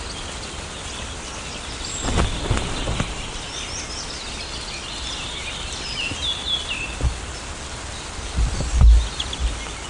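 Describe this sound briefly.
Steady rain hiss over a wild nest, with repeated high, chattering bird calls in short bursts throughout. A few sharp low thumps stand out above everything else.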